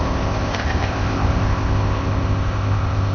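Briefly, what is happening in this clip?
Tractor's diesel engine running steadily with a low hum while its rear-mounted flail mower cuts grass.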